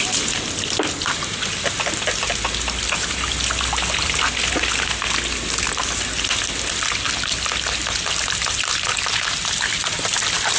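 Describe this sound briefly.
Water from a garden hose splashing over a string trimmer and onto wet ground, a steady hiss of spray, with scattered clicks and knocks as the trimmer is handled and turned while it is washed.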